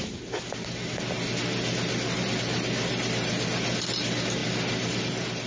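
Vintage electric sewing machine running under the foot pedal as it stitches a seam, with a steady motor hum and needle clatter. A couple of clicks come first, then the machine starts about half a second in, builds up and eases off near the end.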